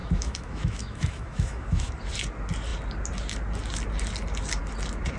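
Spatula mashing and stirring softened butter and brown sugar in a glass bowl: quiet, soft scraping with small clicks against the glass, and a few low knocks in the first two seconds.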